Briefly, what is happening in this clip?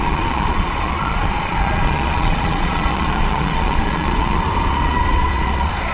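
Onboard sound of a go-kart lapping at race pace: a steady running rumble with a whine that rises and falls as the kart speeds up down the straights and slows for the corners.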